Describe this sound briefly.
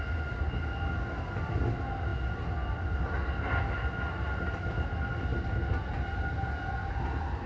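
Keihin-Tohoku Line electric commuter train running at speed, heard from the driver's cab: a steady rumble of wheels on rail under a steady whine.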